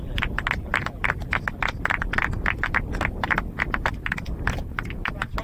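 A referee's whistle held as one steady tone, ending about half a second in. Then irregular, quick clapping from several people runs on over a low steady rumble of wind on the microphone.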